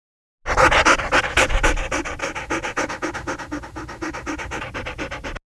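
Golden retriever panting rapidly, about six breaths a second, loudest at first and gradually fading before cutting off suddenly near the end.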